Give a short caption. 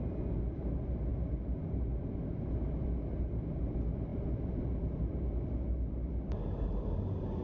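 Jet airliner cabin noise from a window seat during the approach and landing: a loud, steady rumble of engines and airflow.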